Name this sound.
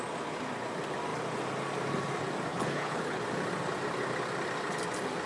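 engine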